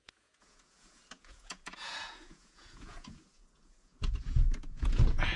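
Gear being loaded into a car: a portable generator is handled and set into the cargo area, with rustling and a few light knocks, then a louder run of bumps and scraping about three and a half seconds in.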